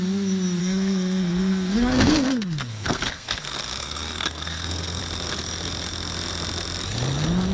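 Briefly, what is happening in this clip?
The quadcopter's brushless motors (Sunnysky X2212 980kv on 10x5 props) hum steadily in flight, heard from the onboard camera.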